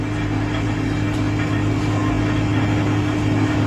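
A steady low hum with a constant pitch, holding at an even level.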